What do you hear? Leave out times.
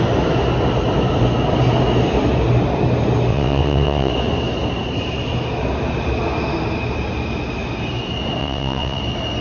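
R160 subway train running with heavy wheel and rail noise while its motor whine glides down in pitch, a sign of the train slowing.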